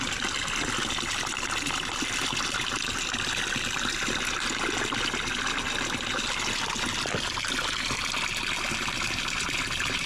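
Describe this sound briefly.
Spring water pouring steadily from a hose spout and splashing into a shallow pool, with a soft plastic water bottle held under the stream and filling.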